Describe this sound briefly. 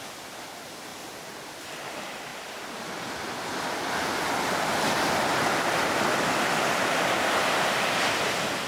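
Sea waves washing onto the shore.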